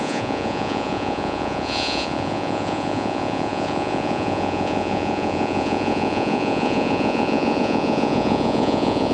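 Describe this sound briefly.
RC model Scania truck's engine sound module playing a diesel engine running steadily.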